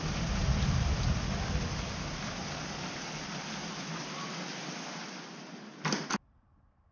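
Heavy rain pouring down in a thunderstorm, with a low rumble of thunder that swells about half a second in and fades over the next couple of seconds. Near the end, two loud knocks as a door is shut, and the rain sound cuts off.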